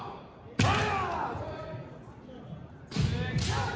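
Kendo fencers attacking. About a second in comes a sudden sharp impact of bamboo shinai strikes and stamping on the wooden floor, followed by long kiai shouts. Another cluster of impacts and shouts comes near the end.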